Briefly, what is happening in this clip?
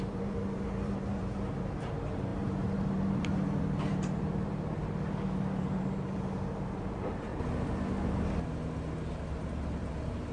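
Steady low rumble of motor-vehicle engines and road traffic, with a few faint clicks.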